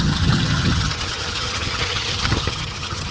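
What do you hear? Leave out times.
Bicycle tyres crunching steadily over a loose gravel road, with scattered small clicks from the stones.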